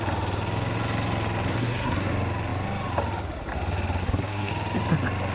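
Kawasaki Versys X300's parallel-twin engine running steadily at low speed on a dirt trail, easing off briefly about halfway through before picking up again.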